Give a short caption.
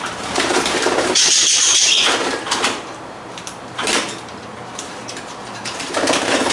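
Pet budgerigars chirping in short bursts, with wings flapping.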